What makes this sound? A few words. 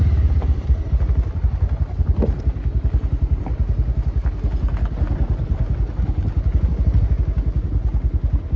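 engine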